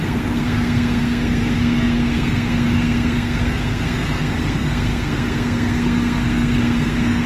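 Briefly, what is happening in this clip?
Sentosa Express monorail running, heard from inside the car: a steady low rumble with a constant hum.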